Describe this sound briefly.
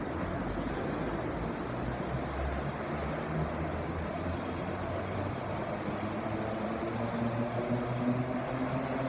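Shanghai Transrapid maglev train pulling out of the platform and accelerating away: a rushing hum that grows steadily louder, its steady tones slowly rising in pitch as it gathers speed.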